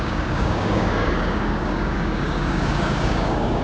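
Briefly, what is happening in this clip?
Steady road traffic rumble beside a highway.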